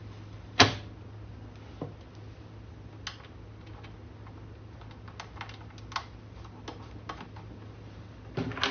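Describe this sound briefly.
Scattered clicks and light knocks from hands handling a PC tower case.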